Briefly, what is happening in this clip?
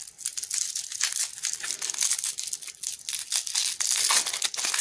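Crinkly plastic candy wrapper being twisted and peeled off a small lollipop by hand.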